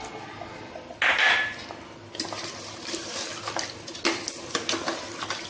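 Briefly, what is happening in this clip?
Metal ladle stirring thick mutton korma gravy in a stainless steel pot.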